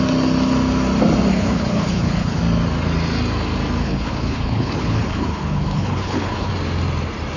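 Small outboard motor on a fishing boat running steadily as the boat passes, fading near the end.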